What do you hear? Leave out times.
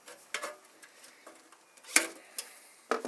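Side cutters clicking and snapping as they cut and strip insulation off electrical wires, with scattered sharp clicks.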